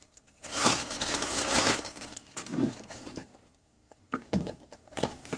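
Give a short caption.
Packaging being handled.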